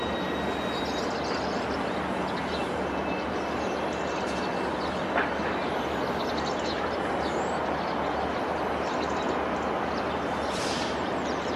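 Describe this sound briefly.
Class 156 diesel multiple unit standing at a platform with its underfloor Cummins diesel engines idling steadily.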